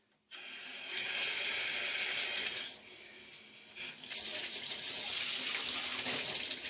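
Bathtub tap turned on about half a second in, water running steadily into the tub, coming on stronger from about four seconds in.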